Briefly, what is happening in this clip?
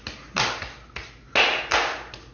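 Open hands slapping and patting a freshly shaved face wet with alcohol aftershave: a quick, irregular run of sharp smacks.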